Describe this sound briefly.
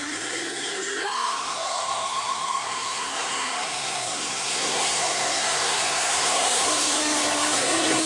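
Big-block V8 of a 1955 Ford F-100 two-wheel-drive pulling truck under full throttle in a truck pull.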